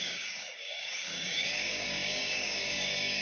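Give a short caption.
Flex FX3331 24V cordless gear-driven orbital polisher with a heavy foam polishing pad running on car paint, spreading polish to warm up the pad.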